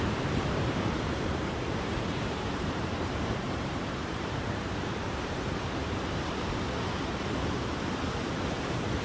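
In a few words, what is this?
ocean waves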